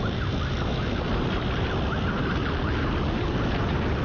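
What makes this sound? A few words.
siren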